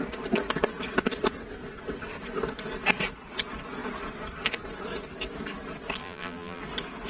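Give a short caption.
Eating sounds of someone biting into and chewing chili-coated braised pork shank meat: irregular mouth smacks and clicks.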